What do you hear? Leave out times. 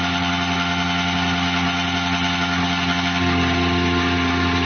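3-axis CNC milling machine cutting a circular pocket in a metal block with an end mill under flowing coolant: a steady spindle-and-cutting noise with several held tones.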